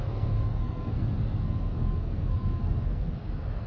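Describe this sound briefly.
Steady low rumble of a cruise ship's machinery, pulsing rapidly.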